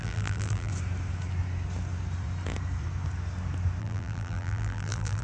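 Steady low engine hum, with a few light clicks and crackles from a foam takeout box being handled.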